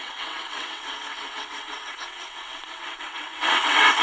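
AM radio static and hiss from the Tecsun DR-920C's small speaker, tuned to the medium-wave band near 630 kHz, with a weak station faint under the noise. The sound grows louder for about a second near the end.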